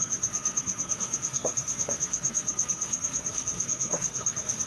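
A cricket calling faintly: a steady, high-pitched pulsing, about a dozen pulses a second. A few short, faint squeaks of a marker writing on a whiteboard.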